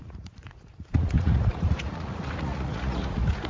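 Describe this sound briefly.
Footsteps in slide sandals.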